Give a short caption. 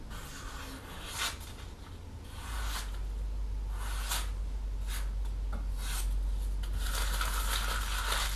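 A freshly sharpened kitchen knife slicing through a sheet of paper in a series of short, papery swishing and tearing strokes, testing the edge.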